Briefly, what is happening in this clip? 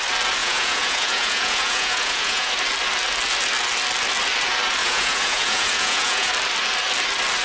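Home-built Tesla coil throwing sparks.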